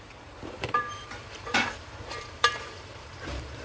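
Four or five short clinks and knocks of a glass pot lid and a wooden spatula against an aluminium cooking pot, two of them ringing briefly, as the pot of onion-tomato masala is uncovered and stirred.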